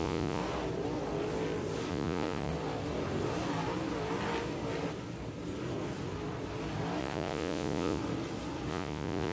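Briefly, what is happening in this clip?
A pack of dirt late model race cars with V8 engines running hard together through a turn, many overlapping engine notes rising and falling as the cars pass, with no let-up.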